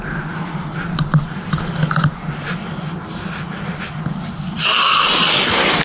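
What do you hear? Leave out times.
Soft scattered clicks and thuds.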